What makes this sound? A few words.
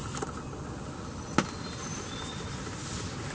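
ambience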